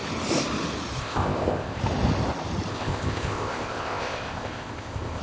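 Gulf of Mexico surf washing up the beach, a steady hiss of water, with wind rumbling on the microphone.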